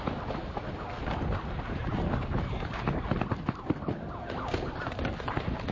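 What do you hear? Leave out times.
A paintball player running over dirt.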